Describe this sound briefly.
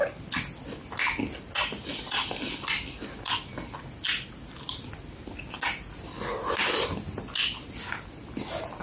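Close-up mouth sounds of a person eating rice and broiler chicken liver by hand: irregular sharp bites and crunches between softer chewing.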